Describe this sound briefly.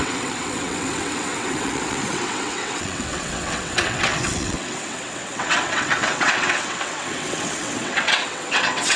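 Heavy diesel site machinery (dump truck and excavator) running with a low rumble.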